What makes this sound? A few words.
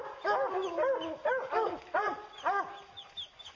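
dog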